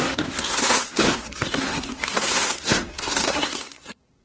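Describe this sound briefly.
Hands squeezing, stretching and kneading slime, including a white foam-bead floam: crackling, clicking and popping.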